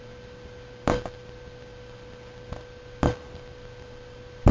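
A steady faint electrical tone in the recording, with three short sharp knocks: about a second in, a little past three seconds, and a louder one near the end.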